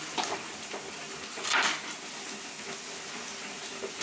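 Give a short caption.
Cleaver cutting up a raw chicken on a wooden cutting board.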